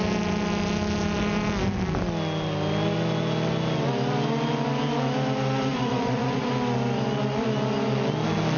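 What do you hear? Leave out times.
DJI Phantom 2 quadcopter's four motors and propellers humming, heard up close from on board.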